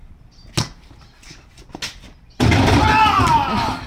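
Two sharp knocks of a basketball bouncing on concrete, then a loud shout whose pitch slides downward, starting about two and a half seconds in.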